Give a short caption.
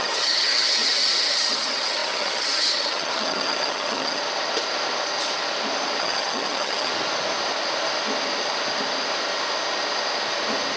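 Gear-cutting machinery and robot cell running with a steady mechanical drone and several steady whines.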